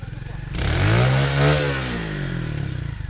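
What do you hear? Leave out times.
Trials motorcycle engines running at low revs, with two hard throttle openings.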